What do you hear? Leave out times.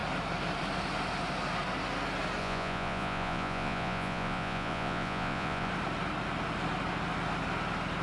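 Leopard 2A4 tank's MTU MB 873 twin-turbo V12 diesel running at a steady idle, just after starting, with an even low drone.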